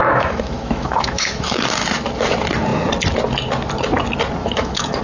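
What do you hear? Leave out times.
Close-miked eating of sauce-braised beef bone marrow: wet chewing and lip smacks, with several louder bursts of sucking as the marrow is drawn from the bone.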